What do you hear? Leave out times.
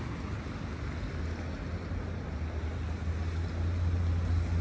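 City road traffic.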